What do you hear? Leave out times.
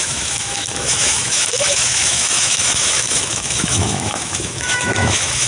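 Dogs nosing and pawing in dry grass: scattered rustles and crackles, with a few short, faint animal calls in the background.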